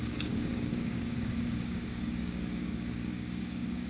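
Steady low hum with hiss from a VHS videotape starting to play back, beginning suddenly, with a couple of faint ticks about half a second in.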